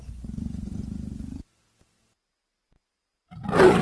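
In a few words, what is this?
big cat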